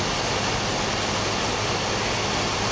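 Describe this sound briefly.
Cessna 172's piston engine and propeller running steadily in cruise, heard inside the cabin as a constant drone mixed with airflow rush.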